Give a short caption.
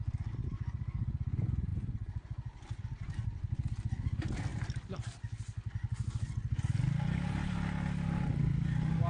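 Motorcycle engine running while riding.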